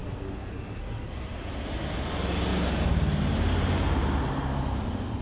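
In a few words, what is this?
car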